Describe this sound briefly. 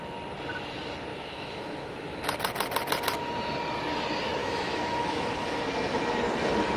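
Electric-hauled freight train of container wagons running across a girder bridge, its rumble growing steadily louder as it comes nearer.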